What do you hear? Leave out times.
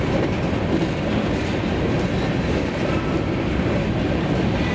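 Freight cars (covered hoppers, tank cars and boxcars) rolling past at steady speed: a continuous rumble of steel wheels on the rails.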